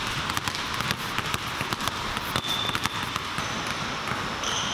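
Basketballs being dribbled on a hardwood gym floor: a steady stream of quick, overlapping bounces echoing in the hall, with a couple of short high squeaks about two and a half seconds in and near the end.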